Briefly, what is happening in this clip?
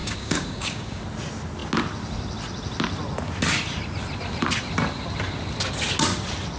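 Tennis ball hit back and forth with rackets and bouncing on a hard court.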